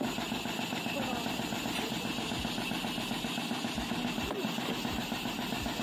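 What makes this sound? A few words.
axe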